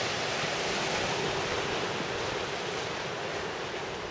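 Sea surf washing over a rocky shore: a steady rushing hiss with no distinct breaks, easing slightly near the end.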